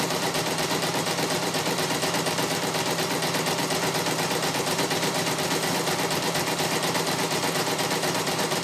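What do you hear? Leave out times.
CNY E900 computerized embroidery machine stitching a design, its needle running in a fast, steady clatter of strokes as the hoop is moved under it.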